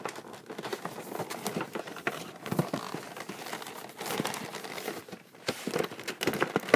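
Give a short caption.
Action-figure packaging crinkling and rustling in irregular bursts as the figure is worked out of its cardboard box and inner tray.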